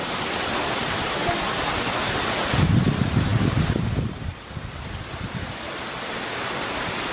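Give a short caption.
Steady loud rush of water, a mountain stream or waterfall, as an even hiss across all pitches.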